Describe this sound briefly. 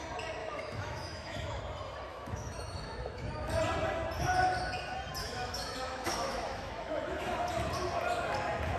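Basketball bouncing on a hardwood gym floor during play.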